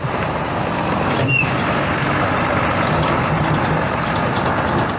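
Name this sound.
vehicle engine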